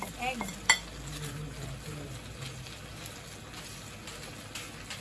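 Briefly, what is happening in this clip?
Wooden spatula stirring and scraping pancit noodles around a stainless steel wok.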